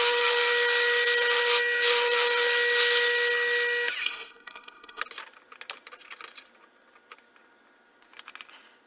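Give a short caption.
Sherline miniature lathe running with a steady motor whine and a high hiss while turning a small shaft.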